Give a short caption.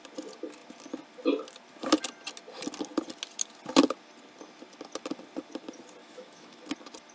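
Irregular light clicks, taps and plastic rattles as hands work the black plastic face plate off a Ford F-series truck instrument cluster, with a few sharper knocks along the way.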